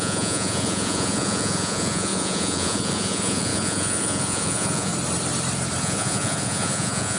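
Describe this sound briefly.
Cabin noise of a single-engine propeller light aircraft in cruise: the engine and propeller give a loud, steady drone with a low hum, heard from inside the cockpit.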